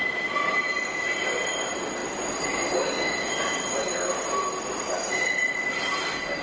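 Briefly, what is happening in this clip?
R62-series subway train rolling into a sharply curved station, its wheels screeching against the rails over the running rumble.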